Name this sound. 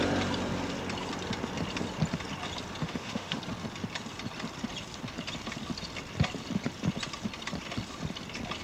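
road traffic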